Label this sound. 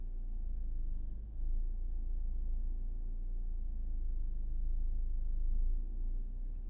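car engine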